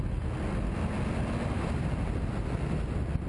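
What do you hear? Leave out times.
Wind buffeting the microphone of a motorcycle on the move, a steady heavy rumble with the bike's engine and road noise under it.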